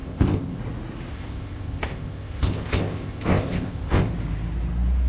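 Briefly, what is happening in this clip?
Car driving over the Demerara Harbour Bridge, a floating pontoon bridge: steady road rumble with sharp knocks as the tyres cross the deck joints.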